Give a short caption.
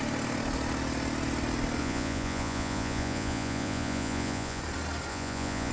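Motorcycle engine running steadily under way, with wind and road noise.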